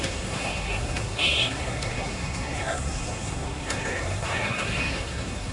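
Roadside street noise: a steady traffic rumble with voices, and a short vehicle horn toot about a second in. Faint taps of a metal spatula on a steel tawa can be heard now and then.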